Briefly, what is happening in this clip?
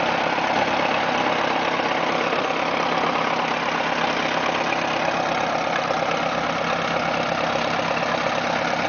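Vintage tractor engine running steadily at a constant speed, driving a circular sawmill through a long flat belt. The saw runs free with no cut heard.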